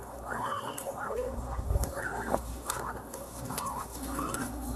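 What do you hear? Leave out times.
Guinea pigs chewing fruit and vegetables: a quiet, uneven patter of quick crunching clicks and small squeaky mouth noises.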